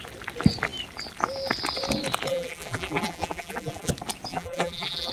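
Wooden spoon stirring a thick, simmering berry mixture in a stainless-steel pot, with soft clicks and pops from the bubbling. Birds chirp faintly in the background, with a short trill near the end.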